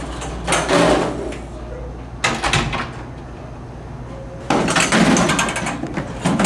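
Interior door being pushed shut, with a sudden knock about two and a half seconds in. Bursts of rustling noise come before and after it.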